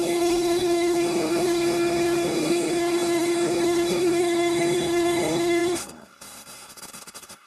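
A steady electrical hum, one pitched tone over a faint hiss, cutting off suddenly about five and a half seconds in.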